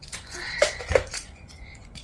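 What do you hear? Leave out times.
Toy trains and plastic track pieces clicking and knocking together as they are handled.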